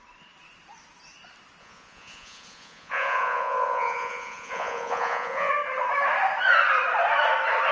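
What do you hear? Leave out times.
A pack of beagles baying on a rabbit track, several hounds giving tongue at once.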